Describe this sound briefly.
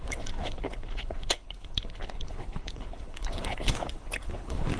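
Someone biting and chewing soft durian flesh close to a lapel microphone, with many irregular wet mouth clicks and smacks.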